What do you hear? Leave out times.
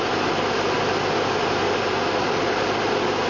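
Cessna 172P's four-cylinder Lycoming engine and propeller running steadily in flight, heard from inside the cabin as an unchanging drone.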